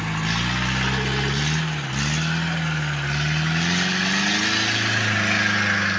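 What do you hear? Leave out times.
An old jeep's engine revving hard under load as the vehicle is pushed up a muddy track. Its pitch sags and climbs again several times.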